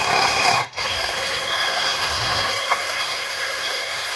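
Electric drill running steadily with a paddle mixer, stirring thick acrylic putty in a bucket; the motor whine breaks off very briefly about a second in.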